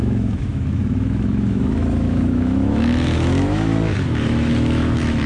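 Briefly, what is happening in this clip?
ATV engine running under load, its revs rising and falling again and again as it is ridden through mud.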